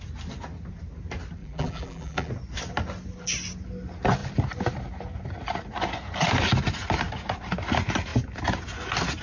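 A cardboard parts box handled and opened with gloved hands: scattered taps and rustles, with the loudest knock a little past the middle as the box is opened, then more rustling of cardboard.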